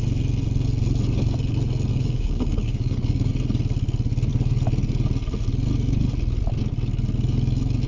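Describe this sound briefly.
IZh Jupiter 5 twin-cylinder two-stroke motorcycle engine running under way on a ride, its note rising and falling a little with the throttle.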